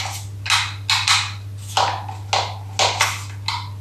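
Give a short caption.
Irregular plastic clicks and taps from the housing of a Nilfisk G3 pressure washer spray gun being handled and fitted together, in several short clusters, over a faint steady low hum.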